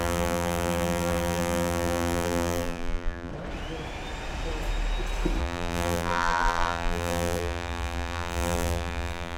Gerüstbau. Große Bergstraße. 07.10.2009 - Renovierungsarbeiten am Forum Altona
Altona, Hamburg, 7 October 2009, ~13:00